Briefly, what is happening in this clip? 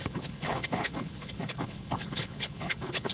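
A pen tip scratching and ticking on paper in short, irregular strokes, over a low steady hum.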